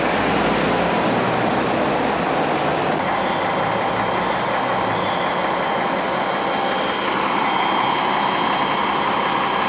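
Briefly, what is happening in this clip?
Road traffic noise from buses and cars in heavy, slow congestion.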